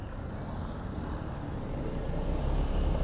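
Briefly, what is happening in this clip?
Motorcycle riding along the road at a steady pace, its engine and road noise blended into a steady low rumble.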